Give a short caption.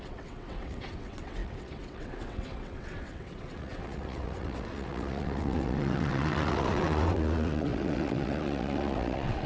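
Steady road and riding noise from a loaded touring bicycle on highway pavement, with small rattles from the bike over the road surface. A motor vehicle passes.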